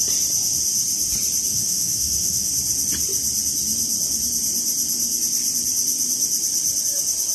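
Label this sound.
insects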